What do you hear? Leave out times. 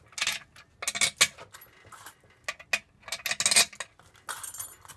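Small steel bolts clinking in the hand and dropping into the bolt holes around the aluminium case of a Honda S2000 AP2 transmission, an irregular string of sharp metallic clinks.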